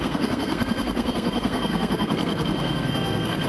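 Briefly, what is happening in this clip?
Bell UH-1 Huey helicopter at flight power, its two-blade main rotor chopping in fast, steady pulses over a steady high turbine whine, heard from inside the cabin as it lifts off and flies.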